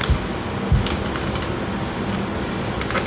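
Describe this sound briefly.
Scattered light clicks and taps of fingernails and a plastic transfer sheet as vinyl pieces are pressed onto a tumbler.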